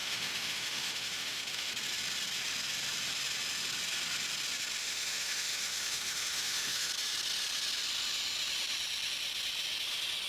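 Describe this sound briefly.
Motorised plastic toy trains running together on plastic track: the small gear motors whir and the wheels clatter steadily.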